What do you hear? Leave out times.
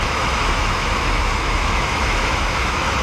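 Eurocopter AS350 B3e helicopter in flight: its Turbomeca Arriel 2D turboshaft and rotor run steadily, giving a high, even whine over a continuous rushing noise.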